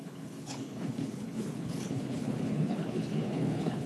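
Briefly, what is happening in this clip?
Steady running rumble heard from inside a moving vehicle.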